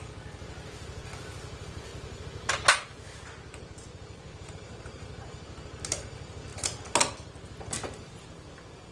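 Sharp metal knocks and clinks as a motorcycle's stiff cylinder block is worked loose and slid off its studs. The loudest knock comes about two and a half seconds in and several lighter ones follow later, over a steady low hum.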